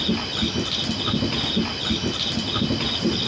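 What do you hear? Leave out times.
Crickets chirping in a steady, evenly pulsed high-pitched chorus, with soft irregular crackles underneath.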